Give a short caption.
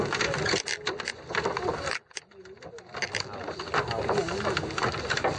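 Footsteps on a bamboo-pole footbridge: the bamboo knocks and clicks underfoot, with indistinct voices around.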